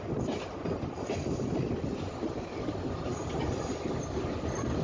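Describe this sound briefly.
Sri Lankan passenger train rolling slowly through a rail yard, heard from on board.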